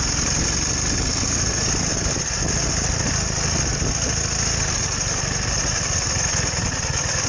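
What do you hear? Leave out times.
Ural sidecar motorcycle's flat-twin engine running while the bike is ridden slowly over a rough dirt track, its level dipping briefly a few times.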